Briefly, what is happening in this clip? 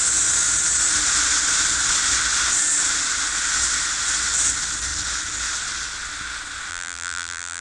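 Steady hiss of wind on a small camera microphone, rising in brief gusts, with the faint drone of distant enduro motorcycles under it.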